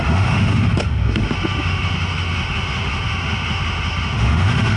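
Ford E-450's 6.0-liter V8 turbo-diesel idling steadily, heard from inside the cab, fully warmed after about an hour of running and sounding healthy. A sharp click comes about a second in, and the rumble grows louder near the end.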